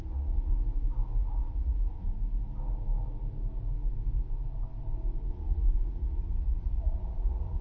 Ventspils, Latvia, pier fence
Geophone on pier fence. Very low frequancies.
Kurzeme, Latvija, 14 July